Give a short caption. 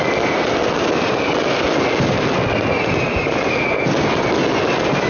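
Fireworks display going off in a dense, continuous barrage of bangs and crackling.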